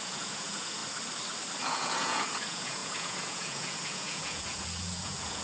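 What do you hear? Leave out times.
Steady, high-pitched insect-like trilling over a hiss.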